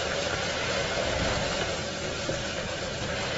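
A butter-and-flour roux in a pot sizzling with a steady soft hiss as beef broth is whisked into it.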